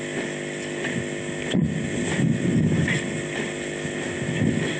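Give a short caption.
A steady mechanical drone, like a small engine running.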